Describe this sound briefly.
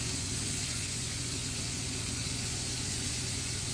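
Raw pork fillets sizzling steadily in hot oil in frying pans as they are laid in with tongs. A kitchen extractor fan hums steadily underneath.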